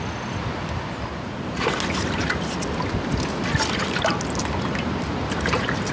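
Steady outdoor wind hiss, then from about two seconds in, water splashing and trickling with small irregular knocks as hands wash food in a steel pot.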